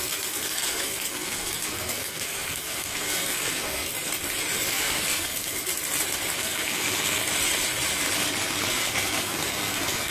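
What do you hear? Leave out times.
Stick (MMA) welding arc from a Welding World MMA-245 GS DC inverter welder, a 10-number electrode burning into a steel shaft. The arc crackles and sizzles steadily with no break.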